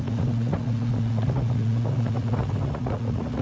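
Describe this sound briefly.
Speedboat's inboard engine running at a steady speed underway, a constant drone that holds its pitch.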